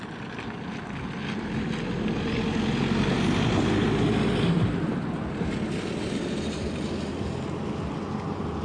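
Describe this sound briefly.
A road vehicle passing the crossing.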